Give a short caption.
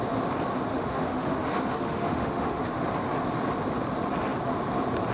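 A vehicle's engine running steadily at an unchanging pitch, under a constant rush of noise.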